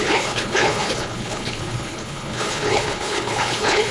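Sliced onions sizzling as they fry in hot oil, just starting to brown, while a metal slotted spoon stirs and scrapes against the metal pot. The stirring strokes are busier at the start and again in the second half, with a quieter sizzling lull of about a second and a half between.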